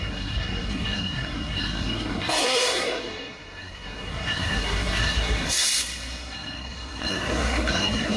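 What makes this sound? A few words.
locomotive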